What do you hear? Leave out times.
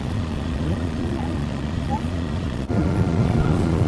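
Steady low rumble of outdoor background noise.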